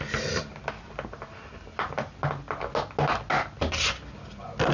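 Thin clear plastic takeout sushi container being handled and opened: a soft rustle, then a run of sharp crinkles and clicks as the lid is pulled up, the loudest crackle near the end.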